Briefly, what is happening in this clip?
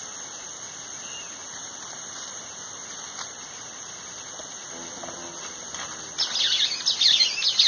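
Steady, high-pitched insect chorus, crickets or similar, droning without a break.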